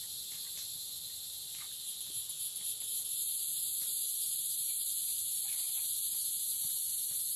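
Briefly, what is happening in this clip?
A steady high-pitched chorus of crickets that swells and fades.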